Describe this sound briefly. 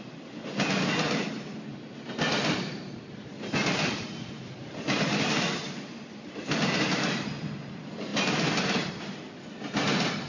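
Wheels of a passing double-stack intermodal freight train clacking over the rail joints in a steady rhythm.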